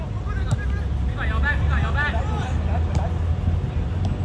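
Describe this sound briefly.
Footballers calling and shouting to each other across the pitch.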